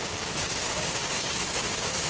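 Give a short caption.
Heavy rain pouring down, a dense, steady hiss of rain on the pavement and parked cars.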